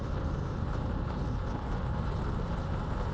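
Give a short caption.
Steady wind rushing and buffeting over the microphone of a camera on a moving bicycle, loudest in the low range, without a break.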